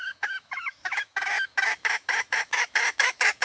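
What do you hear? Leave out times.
Red junglefowl hen calling: a first longer call.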